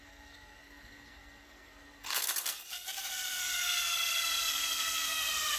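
A hand-held power gun spins a three-pin Toyota alternator for a bench charging test. A short burst of noise comes about two seconds in. From about three seconds in there is a high whine that falls slightly in pitch, and it cuts off near the end.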